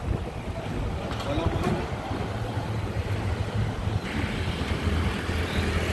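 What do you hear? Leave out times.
Street traffic: cars and taxis passing on a town road.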